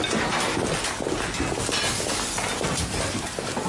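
Restaurant background: irregular footsteps and light knocks and clinks of tableware over a low room murmur.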